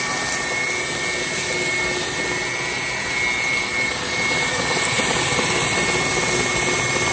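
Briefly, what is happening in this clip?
Sanwa MKS 200S label counting and rewinding machine running, its winding-shaft motor giving a steady hum and a high whine as the label strip winds from reel to reel.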